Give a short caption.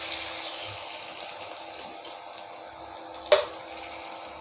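Marinated chicken pieces sizzling as they are laid into hot oil in a non-stick kadhai.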